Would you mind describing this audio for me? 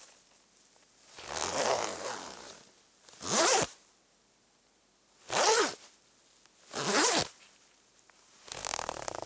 Sound effects > Objects / House appliances
The sound of a zipper lock. Recorded on Tascam Portacapture X8. Please write in the comments where you plan to use this sound. Don't forget to put five stars in the rating.